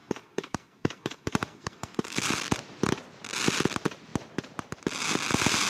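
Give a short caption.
Kronos 75-shot consumer firework battery (25 mm, category F2) firing in quick succession: a rapid string of shots and bursts.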